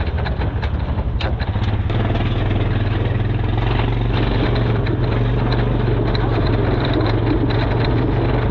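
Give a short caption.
Winged 360 sprint car's V8 engine running steadily at low revs as the car rolls around the dirt track, heard close up from the cockpit.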